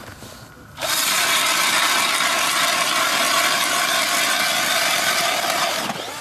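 Cordless drill turning a Nero Classic ice auger through an adapter, boring into lake ice: a steady motor whine over the grinding of the auger's blades cutting ice. It starts about half a second in, runs for about five seconds and tapers off, and a short knock follows near the end.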